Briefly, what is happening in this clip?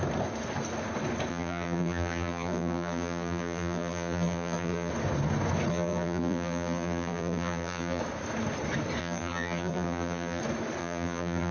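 Micro-tunnelling boring machine's rotating cutter head grinding through rock as it breaks out of the face: a steady crunching, crackling rumble over a constant mechanical hum.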